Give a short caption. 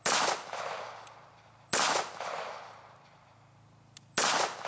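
CZ82 pistol firing 9×18mm Makarov in slow aimed fire.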